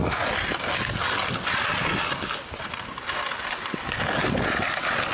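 Skateboard rolling over pavement, the wheels' rough rumble broken by irregular clacks and knocks of the board.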